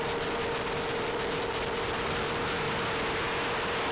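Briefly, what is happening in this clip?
Electric motor and propeller of a battery-powered FPV model airplane, heard from on board as a steady whine under a heavy hiss of wind noise.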